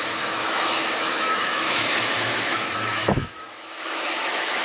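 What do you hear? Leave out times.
Hand-held hair dryer blowing steadily during a straightening blow-dry with a round brush.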